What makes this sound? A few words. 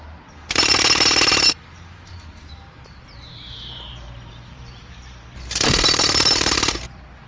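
jackhammer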